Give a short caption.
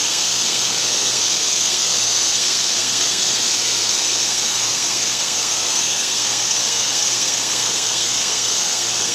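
Steady, high-pitched chorus of insects, an unbroken summer hum with no clear pulse.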